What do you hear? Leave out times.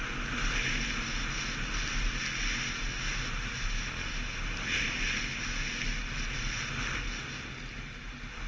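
450 cc single-cylinder dirt bike engine running under way on a gravel track, heavily overlaid by wind buffeting on the helmet-mounted camera's microphone.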